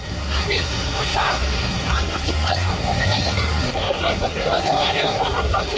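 Steady low rumble of road vehicles idling and passing, with indistinct voices of people talking at a distance over it. A brief loud burst comes at the very start.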